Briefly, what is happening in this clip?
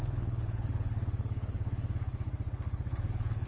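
Honda ATV engine running steadily while it is ridden.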